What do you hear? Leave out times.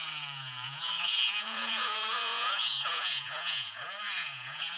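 Small handheld rotary tool with a steel cutting bit cutting through a hard plastic model car body shell. The motor's whine keeps dipping in pitch and recovering as the bit bites into the plastic, with a grinding rasp over it.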